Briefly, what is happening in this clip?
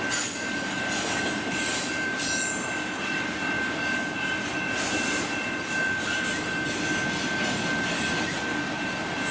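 CP double-stack intermodal freight train rolling past at a level crossing: a steady rumble of well cars with irregular clanks of wheels over the rails, and a thin steady high-pitched tone throughout.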